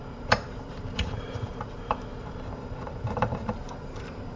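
Screwdriver working the screws out of a car amplifier's circuit board and chassis: scattered light metal clicks and ticks at uneven intervals, the sharpest at the very start and just under half a second in.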